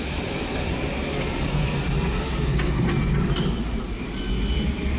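Cat 924K wheel loader's diesel engine working as its wide plow blade scrapes and pushes snow along the pavement, with a few sharp knocks about two and a half to three and a half seconds in and short high beeps near the end.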